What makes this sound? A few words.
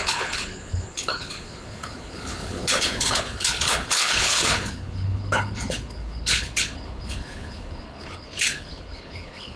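cordless drill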